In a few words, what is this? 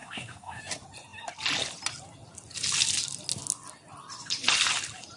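water pouring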